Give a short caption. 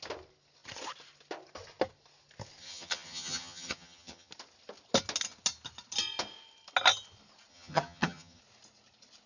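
Metal camp cookware and gear clinking and clattering as it is handled.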